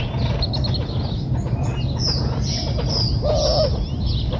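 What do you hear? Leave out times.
A flock of birds chirping and calling.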